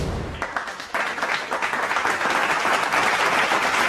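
Applause from many people clapping, building up strongly about a second in.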